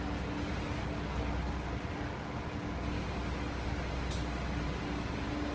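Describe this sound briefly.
Ferry's engines running with a steady low rumble and a constant hum, heard from inside the passenger cabin.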